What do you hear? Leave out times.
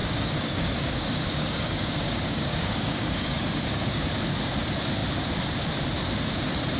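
Waterfall pouring over rocks into rapids: a loud, steady rush of falling and churning water.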